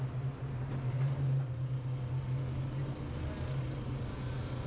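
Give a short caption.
Ride vehicle of an amusement-park car ride rolling slowly along its track, a steady low hum and rumble coming through the car body.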